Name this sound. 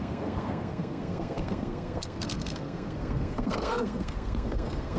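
wind and waves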